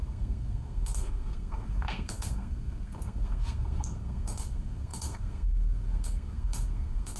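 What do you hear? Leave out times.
Scattered clicks of a computer keyboard and mouse.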